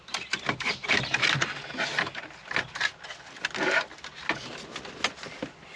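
Irregular clicks, knocks and rattles of hand tools and plastic dashboard trim being handled while the last bolt of the radio unit is taken out.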